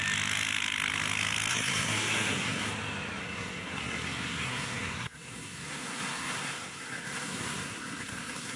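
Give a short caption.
ATV engines revving up and down as quad bikes spin and slide on snow, with a steady hiss under the engine note.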